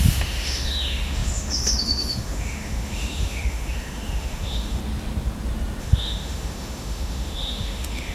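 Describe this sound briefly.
Several woodland songbirds singing together, with many short repeated notes and a few phrases that slide down in pitch, over a steady low rumble.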